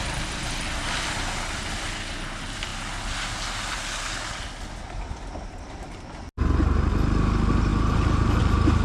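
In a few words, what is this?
motorcycle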